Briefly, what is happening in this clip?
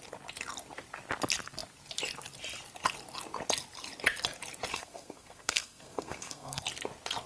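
Close-miked chewing and biting of a soft white food, with frequent sharp wet mouth clicks and smacks at an uneven pace.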